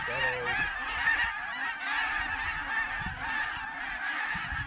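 A dense, unbroken chorus of high honks and cackles from a huge flock of cackling and Canada geese calling as they fly in. A few lower, louder honks stand out in the first second.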